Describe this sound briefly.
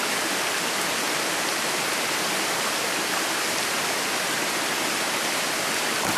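Steady rushing of a nearby mountain stream tumbling over rocks.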